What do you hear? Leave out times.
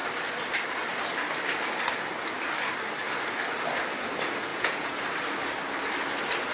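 Steady even hiss with a few faint ticks scattered through it.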